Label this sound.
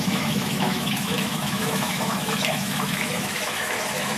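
rushing noise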